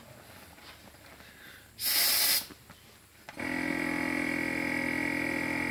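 Air suspension seat releasing a short hiss of air from its cushion about two seconds in. About three and a half seconds in, the seat's built-in 12 V compressor starts and runs steadily, pumping the air cushion back up.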